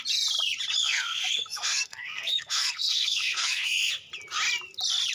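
A flock of birds chattering and squawking: many overlapping calls with quick rising and falling notes, one after another without a break.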